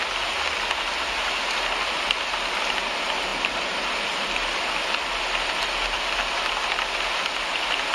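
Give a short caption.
Steady rain on a car windshield: an even hiss of rainfall with scattered sharp taps of single drops striking the glass.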